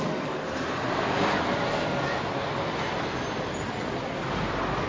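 Steady city street noise of passing road traffic, with a low rumble swelling near the end.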